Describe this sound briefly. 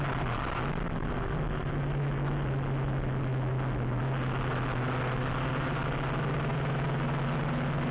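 Racing engine heard onboard at full race pace, very loud, holding a steady high-revving note.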